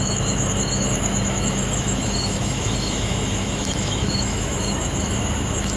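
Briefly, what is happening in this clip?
Crickets chirping in a steady, high-pitched trill, faint.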